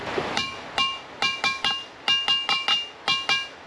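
A hanging metal bell struck about a dozen times in quick, uneven groups, each strike ringing on with several clear metallic tones. It is rung at a gate to call the owners.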